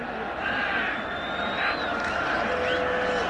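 Steady stadium crowd noise from a college football broadcast during a play, with faint voices mixed in.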